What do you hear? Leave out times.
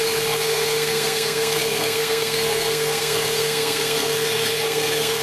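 Belt-driven wood lathe running with a steady hum while a hand-held chisel cuts the spinning rosewood blank, a high scraping hiss.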